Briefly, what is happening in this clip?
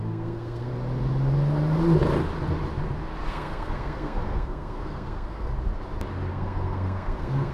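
BMW M2 F87's N55 turbocharged straight-six through an aftermarket modified exhaust, in Sport Plus, heard from inside the car with the windows down.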